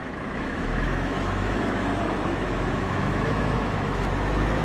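Diesel engine of a Scania aerial ladder fire truck running as it pulls away, the engine note strengthening about a second in, with tyre and road noise.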